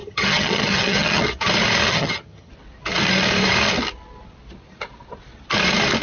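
Industrial flat-bed lockstitch sewing machine stitching through fabric in short runs, starting and stopping about five times, with a longer pause a little past the middle.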